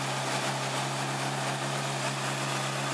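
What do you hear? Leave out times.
Honda CBR600RR's 599 cc inline-four idling steadily just after start-up.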